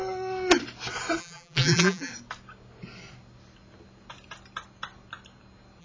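A man's voice holding one high, steady vocal note that breaks off just under half a second in, followed by breathy laughing and a loud cough-like burst. A few seconds later come several light, sharp clicks.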